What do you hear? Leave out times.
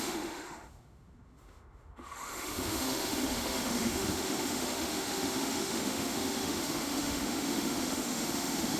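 Ryobi 40V brushless cordless snow shovel running and throwing snow, its motor and auger whirring steadily.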